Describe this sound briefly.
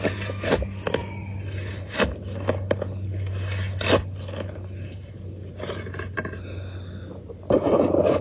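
Shovel digging into hard clay soil: the blade strikes and scrapes the ground in a string of separate knocks.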